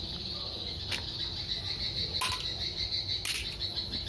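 Three sharp plastic clicks as a USB tester is handled and pushed into a USB power adapter, the second and third loudest, over a steady high-pitched whine.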